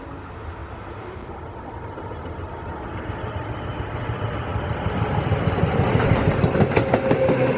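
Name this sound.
electric train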